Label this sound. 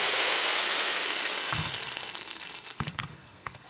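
fireworks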